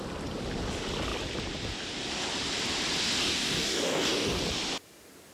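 Beach surf washing in the shallows, with wind buffeting the microphone. About four and a half seconds in it cuts off abruptly to a much quieter, steady hiss of surf.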